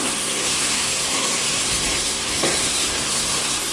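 Diced onions sizzling steadily as they fry in oil in a pot while red dendê palm oil is poured in, with one light tap about two and a half seconds in.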